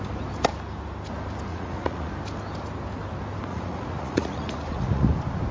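Tennis ball struck by a racket on a serve, a sharp crack about half a second in, then a fainter hit from the far end and another near racket hit about three and a half seconds in, with lighter ball bounces between. Shoes scuff on the hard court near the end over a steady low rumble.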